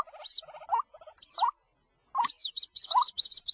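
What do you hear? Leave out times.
White-breasted waterhen chicks peeping, calling for their parent, as a lure recording.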